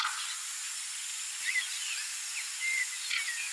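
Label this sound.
tinamou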